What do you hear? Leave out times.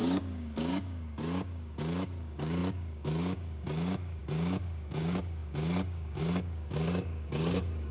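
Chevy Equinox engine running at wide-open throttle with Coca-Cola in its crankcase instead of oil.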